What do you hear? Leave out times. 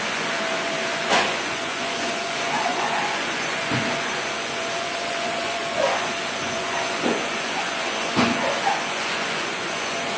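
A steady rushing noise from a running household machine, with a faint steady whine in it. Over it come short soft vocal sounds from a toddler and a few knocks.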